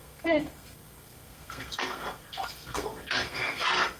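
Bath water splashing and sloshing as a toddler's hands move through it, an irregular run of splashes in the last two seconds.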